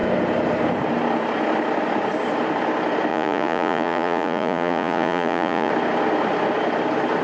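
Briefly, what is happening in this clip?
Heavy-truck diesel engine of a 1988 Peterbilt 357 idling steadily, heard from beside the chassis.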